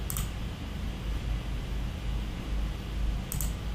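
Two computer mouse clicks, one just after the start and one near the end, over a faint low hum.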